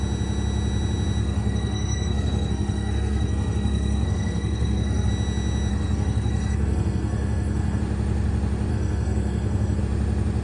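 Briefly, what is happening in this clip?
Freightliner truck's diesel engine running at a raised idle to build air pressure in the air brake tanks. A steady high beeping tone.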